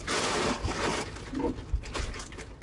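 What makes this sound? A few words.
card packaging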